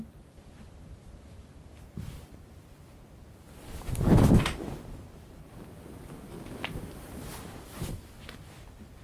Body Fall Drop Sit Down on Sofa Bed
Falling Landing Body Hit Fall Soft